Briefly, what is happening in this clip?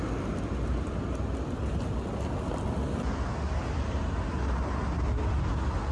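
Steady city street traffic noise with the low rumble of an airport limousine coach's engine running at the curb.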